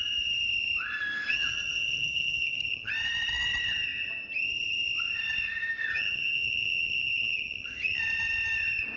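A whistle blown in long, loud, piercing blasts, one after another with short breaks for breath. A second, lower tone joins in and drops out. It is protest noise meant to stop a lecture from going ahead.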